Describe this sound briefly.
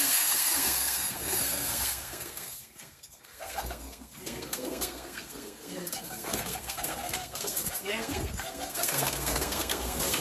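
A flock of domestic pigeons in a loft, cooing, with wings flapping as some flutter off their perches.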